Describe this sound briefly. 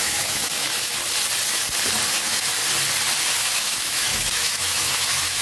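Sliced shallots, garlic, chilies and green tomatoes dropped into hot oil in a stainless steel wok.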